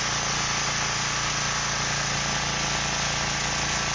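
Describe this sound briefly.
Rotakt walk-behind tractor (motocultor) with a rotary tiller, its engine running steadily under load as the tines churn through the soil.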